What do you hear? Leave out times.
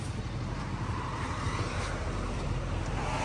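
Road traffic going past: a steady low rumble.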